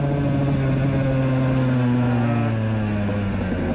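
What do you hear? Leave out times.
KTM EXC 125 two-stroke engine with an HGS exhaust, ridden hard: the revs climb and fall again and again as the rider opens and closes the throttle through the bends.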